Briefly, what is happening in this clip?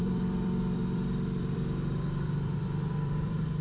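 V8 engine of a Porsche 968 race car, heard loud from inside the cockpit, running hard at a fairly steady high pitch on track.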